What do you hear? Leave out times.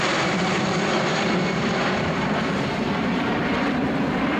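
Four-engined Airbus A340 jet airliner climbing out overhead, its engines a loud, steady rush and whine.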